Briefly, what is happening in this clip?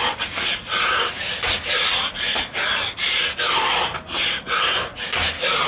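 A man breathing hard in quick, rhythmic gasps and pants, worn out from six minutes of nonstop burpees.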